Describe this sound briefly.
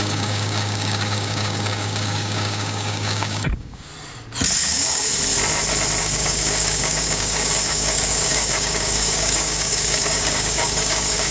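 Metal-working lathe running steadily while a spinning aluminium workpiece is drilled from a tailstock drill chuck.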